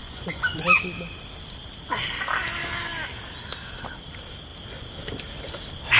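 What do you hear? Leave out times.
A person making short animal-like grunts and cries while tearing at roasted goat meat with hands and teeth.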